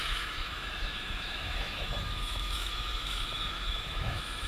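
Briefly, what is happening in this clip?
Handheld electric cattle clippers running steadily with a high motor whine whose pitch wavers slightly as they cut the hair of a cow's tail.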